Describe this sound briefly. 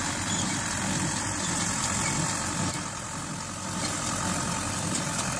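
Zetor 6211 tractor's diesel engine running steadily while it drives a Bamford Super 58 small square baler through the hay.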